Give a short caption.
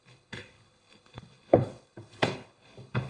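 Knife and gloved hands working a roe deer saddle on a wooden cutting board while the loin is cut free of the bones.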